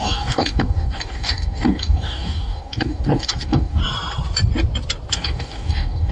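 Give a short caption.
Hand tools working on the rocker-arm assembly of a Caterpillar 3406B diesel head: a run of irregular ratchet-like clicks and metal clinks.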